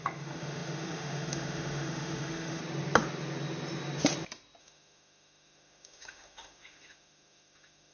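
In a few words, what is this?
espresso machine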